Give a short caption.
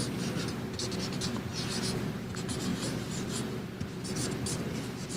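Marker pen writing on a sheet of paper: quick runs of short strokes with brief gaps between characters, over a faint steady low hum.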